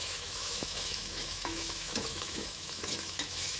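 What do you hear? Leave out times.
Ground chilli, coriander and turmeric powders being stirred into hot coconut oil with shallots and whole spices in a pressure cooker: a steady sizzle of the masala frying.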